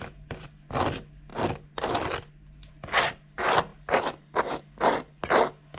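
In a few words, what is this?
frying pan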